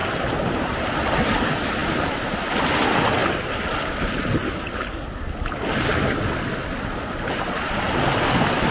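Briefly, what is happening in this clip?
Ocean surf: small waves breaking and washing up a sandy beach.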